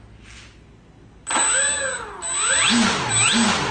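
The RocHobby NXT Nemesis's 3648 870kv brushless motor spinning its 10x10 propeller in a hand-held static run-up: it starts suddenly about one and a half seconds in, then is throttled up and down repeatedly, a whine rising and falling about every two-thirds of a second.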